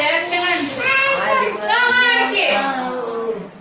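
A child's voice singing in high, sliding phrases with short breaks, dropping away near the end.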